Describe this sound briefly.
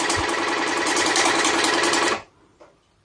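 Countertop electric water flosser running on its lower power setting: a steady buzzing pump hum with the hiss of its water jet spraying into a small plastic tank.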